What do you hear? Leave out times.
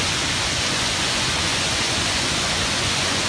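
Niagara Falls rushing close by: a loud, steady, unbroken wash of falling water.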